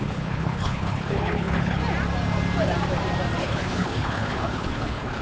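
Busy night-street ambience: voices of people chatting around the walker, over a motor vehicle engine running close by that stops or fades about a second before the end.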